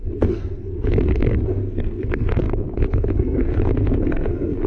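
Mountain bike rolling fast over a dirt singletrack: steady wind rumble on the camera microphone, with frequent sharp clicks and rattles from the bike and tyres over the rough ground.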